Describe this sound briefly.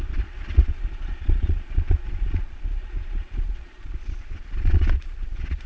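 Specialized Stumpjumper mountain bike ridden fast over a bumpy dirt singletrack: tyres rumbling over dirt and leaves, with the frame and chain rattling and knocking on every bump, and wind buffeting the microphone.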